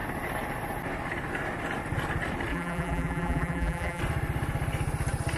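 Motorcycle engine running at low revs over road noise. About one and a half seconds in, its rapid, even firing pulse becomes clear and stays.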